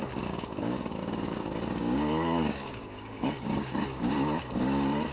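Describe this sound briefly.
Enduro dirt bike engine heard close from on board, revving up and down again and again under hard acceleration and backing off through corners.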